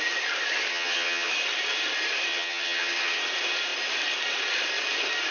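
Shielded metal arc (stick) welding with a 7018 basic low-hydrogen electrode, running a vertical-up bead: the arc crackles and sizzles steadily throughout.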